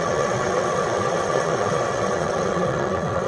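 Butane burner of a knockoff Jetboil-style stove running with a steady hiss as it heats water; the sound cuts off abruptly just before the end.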